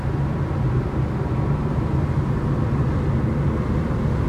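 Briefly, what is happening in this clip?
Steady road noise inside a moving car's cabin at highway speed: a low rumble of engine and tyres on wet road, with no breaks or sudden sounds.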